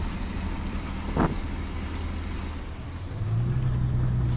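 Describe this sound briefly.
Renault Magnum 480 DXi truck's six-cylinder diesel running under load through an open, straight-through exhaust, heard from inside the cab while driving.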